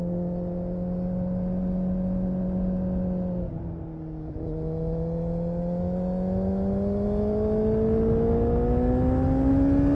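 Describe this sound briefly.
Kawasaki Z800's inline-four engine through an Akrapovič exhaust while riding, with wind noise underneath.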